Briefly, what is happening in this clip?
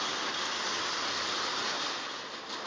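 Steel roller coaster car running along its track overhead, the noise of its wheels on the rails.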